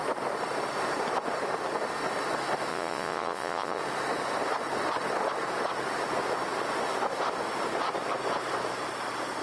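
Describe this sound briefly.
1982 Yamaha XJ650's air-cooled inline-four engine under way, heard under heavy wind rush on the bike-mounted microphone.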